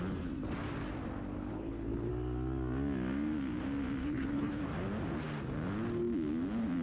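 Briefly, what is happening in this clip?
Motocross bike engine being ridden hard, its revs rising and falling over and over as the rider works the throttle and gears.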